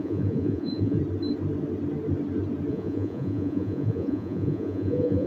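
Steady low background hum of room noise, with two faint short high beeps about half a second in.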